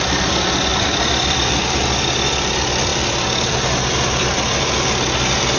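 Robot vacuum cleaners running on a hard floor: a steady whir of suction motors and brushes with a faint high whine.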